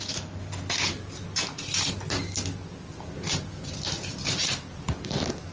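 Child's orange-handled scissors snipping through a paper strip: about a dozen short, crisp snips at uneven intervals.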